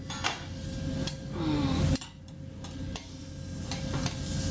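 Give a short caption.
Metal spatulas clacking and scraping on a teppanyaki griddle in quick irregular strokes as the chef chops and turns rice, with food sizzling underneath and a faint steady hum.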